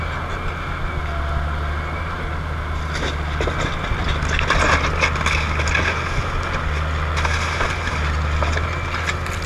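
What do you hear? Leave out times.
Link-Belt tracked excavator's diesel engine running steadily as it pulls down a wood-frame house, with several sharp cracks and crashes of breaking timber and debris.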